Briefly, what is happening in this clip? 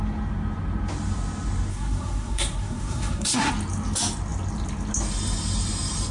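Sensor tap of a train toilet's stainless steel wash unit running water into the basin, over the low rumble of the moving train, with several sharp knocks.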